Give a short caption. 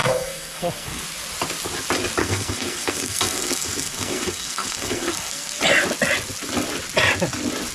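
Sugared katmer flatbread sizzling steadily on a hot pan over a wood fire.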